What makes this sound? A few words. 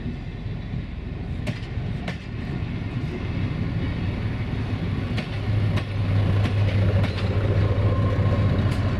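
train horn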